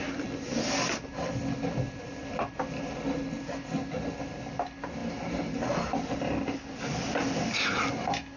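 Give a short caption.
Hand-turned wooden automaton mechanism working.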